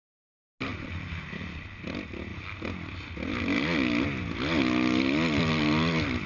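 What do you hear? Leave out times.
Helmet-camera sound of a motocross bike.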